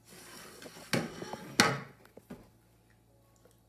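A plate and fork handled on a wooden dining table: a short scrape, then two sharp knocks a little over a second in, about two-thirds of a second apart, and a lighter knock after them.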